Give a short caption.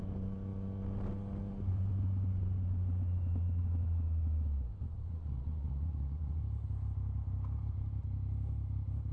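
Yamaha Tracer 900 GT's three-cylinder engine, with its Akrapovic exhaust, accelerating through the gears.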